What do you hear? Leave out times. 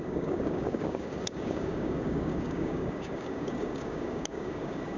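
Steady rushing noise of wind over the open top deck mixed with the running noise of the ferry Tsukushi under way.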